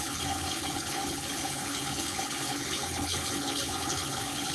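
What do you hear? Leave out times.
Bathroom sink tap running steadily.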